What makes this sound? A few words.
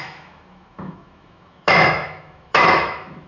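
knocking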